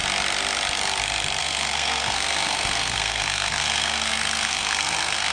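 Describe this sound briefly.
Handheld power tool run continuously against the crankshaft pulley bolt of a diesel engine.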